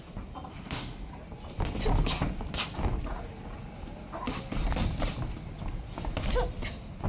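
Boxing gloves landing punches in sparring: sharp thuds come in quick flurries of several blows, with short gaps between the flurries.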